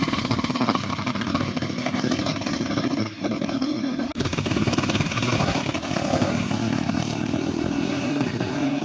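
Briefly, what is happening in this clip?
Sidecar-cross outfit engines running loudly and revving, the pitch rising and falling again and again.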